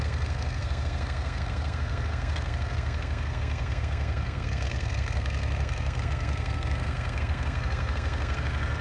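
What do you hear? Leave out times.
1964 Farmall 706 tractor's engine running steadily.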